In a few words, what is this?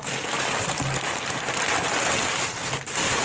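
packing paper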